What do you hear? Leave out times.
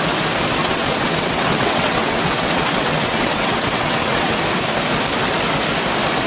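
Old John Deere tractor running steadily under load, driving a pull-type corn picker whose elevator chain carries picked ears up into the wagon, with a dense machinery clatter.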